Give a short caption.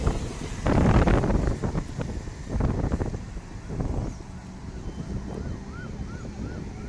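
Road traffic going past, a low rumble with wind buffeting the microphone.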